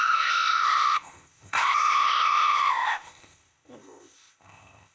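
Pug screaming as its nails are clipped, in two long, high-pitched cries of over a second each: a dramatic overreaction to a nail trim.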